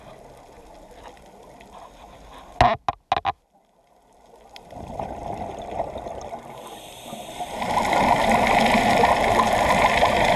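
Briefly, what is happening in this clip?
Muffled underwater noise picked up through a dive camera's housing.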